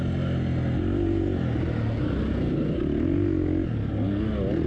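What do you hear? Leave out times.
Off-road racing motorcycle engine heard up close from the rider's chest, revving hard and dropping back over and over as the throttle is worked through the turns and gears of a race course.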